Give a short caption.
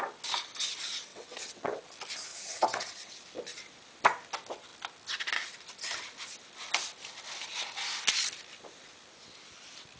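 Pages of a hardcover art book being turned and handled: repeated paper swishes and rustles, with many short sharp taps scattered among them.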